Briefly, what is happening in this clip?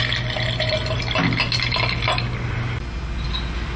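Liquor poured from a cut-glass decanter into glasses.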